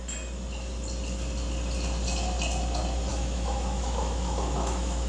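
Beer pouring from a glass bottle into a stemmed glass, a continuous splashing gurgle that builds as the glass fills and foams.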